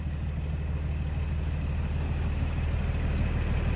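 Diesel engine of an SNCF X2200-class railcar (no. 2204) running as the railcar rolls slowly past close by: a steady low drone that grows slightly louder.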